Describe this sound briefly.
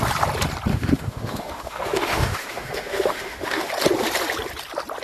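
Irregular splashing and sloshing of shallow muddy water as hands grab at fish and the fish struggle in it.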